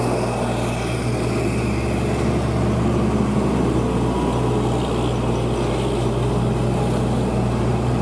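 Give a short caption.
Diesel engine of an old Nissan truck labouring up a steep climb under load.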